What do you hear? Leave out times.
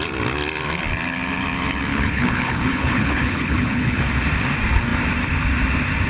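Dirt bike engine running hard on a motocross track, the revs rising and falling with the throttle, with a couple of brief sharp drops in sound as the throttle is cut or a gear is changed.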